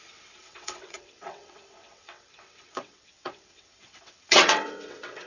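A few light clicks and snips of pliers at a power cord. About four seconds in comes a loud metallic clank that rings on for about a second as the sheet-metal back case of an old signal generator comes off.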